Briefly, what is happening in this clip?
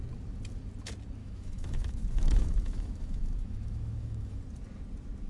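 Car engine and road noise heard from inside the cabin while driving: a steady low rumble.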